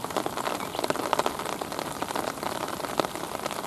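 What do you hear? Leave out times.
Steady rain falling, a continuous hiss made up of countless small drop impacts.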